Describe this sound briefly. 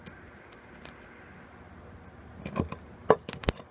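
Scattered sharp metal clicks and knocks as the clamp electrodes and a nail are handled and set down on a wooden board, over a faint low hum.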